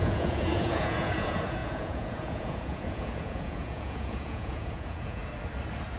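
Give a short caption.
Double-stack intermodal freight train rolling past close by.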